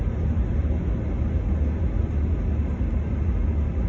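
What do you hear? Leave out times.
Steady low rumble of a car's interior while it crawls in slow traffic: engine and tyre noise heard from inside the cabin.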